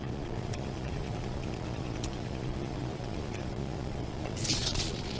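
Light handling noises of a plastic container and lace trim being worked by hand, with faint clicks and a brief rustle about four and a half seconds in, over a steady low hum.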